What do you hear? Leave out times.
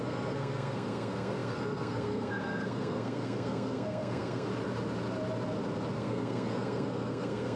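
Steady, loud drone of a CT-114 Tutor jet's engine and rushing air heard inside the cockpit in flight, with a strong low hum and no change in pitch.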